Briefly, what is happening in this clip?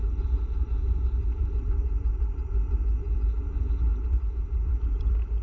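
Steady, loud wind rumble on the microphone of a camera mounted on a moving electric bicycle, mixed with the noise of highway traffic passing alongside.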